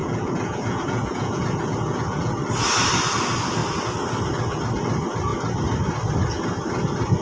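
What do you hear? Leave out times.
Pakistan Railways HBU-20 diesel-electric locomotive running at the head of a freight train.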